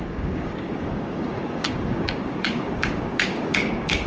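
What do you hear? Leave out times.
Sap spile being tapped into a maple taphole with a hammer.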